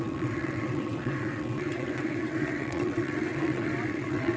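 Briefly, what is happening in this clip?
Battered fish pieces deep-frying in a karahi of hot oil: a steady sizzle over a low steady rumble.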